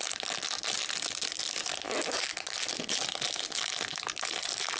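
Small plastic toy packet crinkling and crackling continuously as fingers twist and pull it open.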